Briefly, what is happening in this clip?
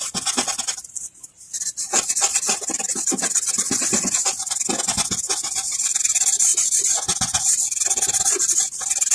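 Pencil scratching across paper in repeated shading strokes, with a few brief pauses where it lifts off the page.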